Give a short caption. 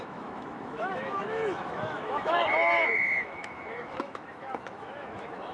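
Voices shouting and calling out over an outdoor rugby pitch, several loud drawn-out shouts among general chatter.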